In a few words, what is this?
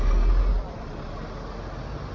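bus traffic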